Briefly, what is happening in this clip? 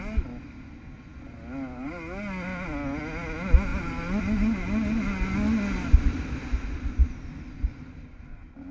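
KTM SX 125 two-stroke motocross engine being ridden hard.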